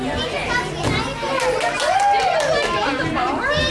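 Many children's voices and chatter fill a large gymnastics hall, with one child's high call about halfway through. A few sharp knocks come through the middle.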